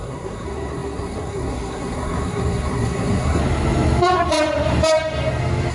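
Class 66 diesel-electric locomotive approaching, the low rumble of its EMD two-stroke diesel engine growing louder. About two-thirds of the way in it sounds its two-tone horn in three short toots, one lower note then two higher ones.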